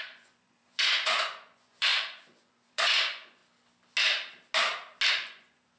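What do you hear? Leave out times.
Wooden fighting sticks clacking against each other as partners trade strikes in a double-stick drill.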